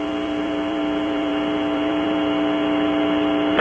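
Steady electrical hum on a radio voice channel: a buzzy set of pitched tones that grows slowly louder and cuts off suddenly near the end.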